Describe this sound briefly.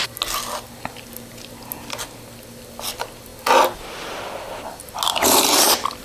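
Close-miked mukbang eating of spicy instant noodles.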